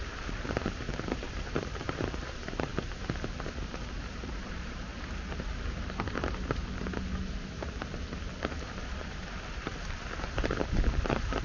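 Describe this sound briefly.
Steady rain falling.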